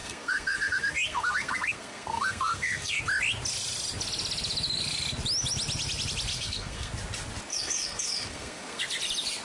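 White-rumped shama (murai batu) singing a run of varied whistled phrases that swoop up and down, with a fast rattling trill in the middle, over a steady hiss of rain. A low rumble sits under the middle part.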